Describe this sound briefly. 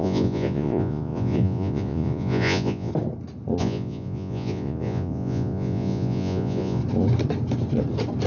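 Cardboard boxes being handled by hand: a paperboard box sliding and rubbing against its card sleeve, with irregular scrapes, rustles and light knocks as boxes are turned over and set down on a desk.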